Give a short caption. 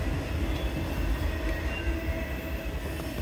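CSX autorack freight cars rolling past on steel wheels: a steady low rumble with squealing flanges as the train crosses over from track one to track two.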